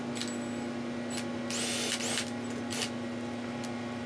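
Cordless drill boring a 13/64-inch pilot hole in the steel tube of a tractor's rollover bar, run in short trigger bursts with the motor whining up to speed, over a steady low hum.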